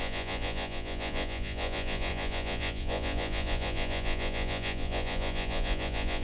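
A steady, loud hiss of static-like noise, pulsing quickly and evenly, with no voices and no separate events standing out.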